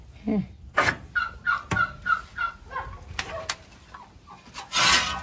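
Chickens clucking in a farmyard, a quick run of short calls. About four and a half seconds in comes a louder, rough, rasping noise.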